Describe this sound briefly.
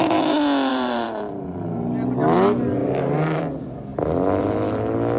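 A car's engine revved hard several times, its pitch climbing steeply and dropping away in repeated sweeps.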